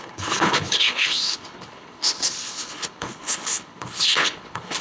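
Pencil compass scratching on paper as a circle is drawn, in several short scraping strokes with a couple of light ticks in between.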